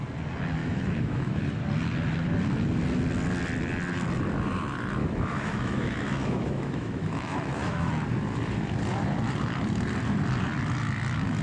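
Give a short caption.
Motocross dirt bike engines racing around a dirt track, several bikes revving up and down.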